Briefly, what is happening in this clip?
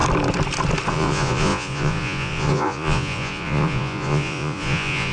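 Mountain bike ridden along a dirt single-track trail: a continuous rush of tyre noise on the packed dirt with constant, irregular rattling and knocking of the bike over the bumps.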